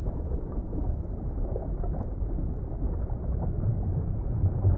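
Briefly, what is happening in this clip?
Underwater ambience: a steady, muffled rumble of water with nothing high-pitched and slow swells in level.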